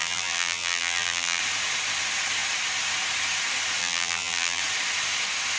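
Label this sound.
electric drill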